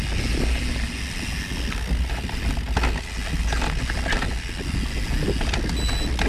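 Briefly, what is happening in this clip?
Bicycle rolling along a dirt forest trail: a steady low rumble of tyres over packed dirt and leaf litter and wind on the microphone, with scattered light clicks and rattles from the bike over bumps.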